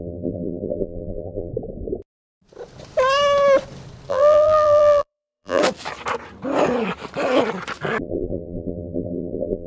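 A dog whining and yelping. About two and a half seconds in there are two drawn-out whines, followed by a quick run of puppy yelps and whimpers. Muffled, low rushing noise comes before and after the calls.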